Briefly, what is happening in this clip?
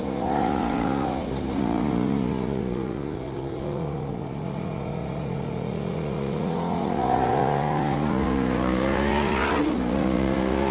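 KTM 1190 Adventure's V-twin engine, fitted with Arrow exhaust headers, at full track pace. The pitch climbs hard under acceleration, drops at each gearshift, and falls away on braking into corners, over a steady rush of wind and tyre noise.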